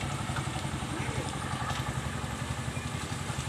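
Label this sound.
ambience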